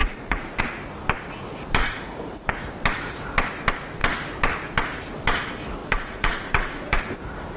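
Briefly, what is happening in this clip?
Chalk tapping and scratching on a chalkboard as an equation is written.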